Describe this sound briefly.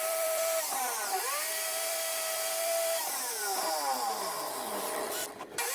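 Angle grinder with a flap disc and a cordless drill running together, grinding a steel bowfishing arrow point spun in the drill chuck against the disc to resharpen it. A steady motor whine with a harsh grinding hiss.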